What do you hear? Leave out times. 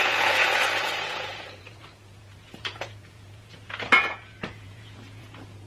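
Corded WORX electric chainsaw running and cutting into a block of cottonwood, a steady motor tone under a high whine.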